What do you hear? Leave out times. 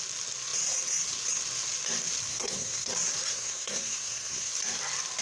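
Chopped onions with red and green peppers sizzling in oil in a stainless steel pot, sautéing, while a metal spoon stirs them, scraping and clicking against the pot.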